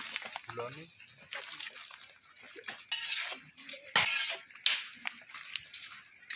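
Diced rabbit meat sizzling as it fries in a metal wok, stirred with a metal spatula that scrapes and clinks against the pan several times, loudest about three to four seconds in.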